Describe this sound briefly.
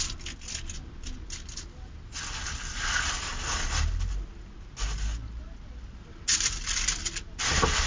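Plastic bag crinkling and rustling in several separate bouts as marinated beef steaks are pulled out of it by hand and laid into a foil-lined dish, with some crackle from the foil.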